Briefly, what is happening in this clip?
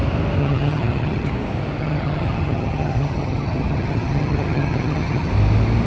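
City street traffic with a diesel city bus running close by.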